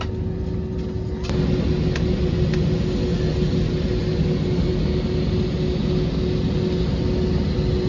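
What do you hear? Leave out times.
Cabin noise of a jet airliner taxiing, heard from inside.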